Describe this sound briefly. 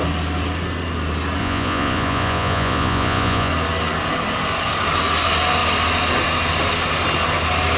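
Caterpillar 320C excavator's six-cylinder diesel engine running steadily while the arm works through brush and trees.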